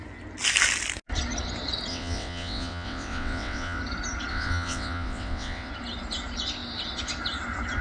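Small birds chirping many times in quick short notes over a low steady rumble of outdoor ambience. About a second in there is a brief loud burst of noise that cuts off abruptly.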